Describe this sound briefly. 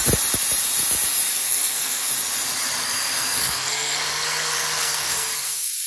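Abrasive power tool grinding or sanding against the workpiece.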